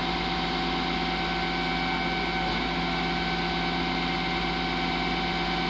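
Heavy machinery engine running steadily at an even idle, with a constant hum and a few steady whining tones.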